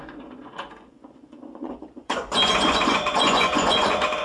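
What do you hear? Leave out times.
Metallic clattering.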